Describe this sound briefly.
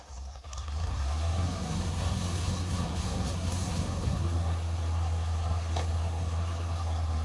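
Farmall Cub tractor's small four-cylinder flathead engine starting.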